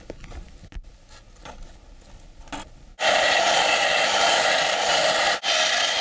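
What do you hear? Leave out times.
A few faint taps and scratches.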